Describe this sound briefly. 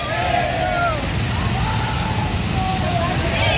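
Protest marchers shouting and chanting slogans, several voices at once, over a steady low rumble of street traffic.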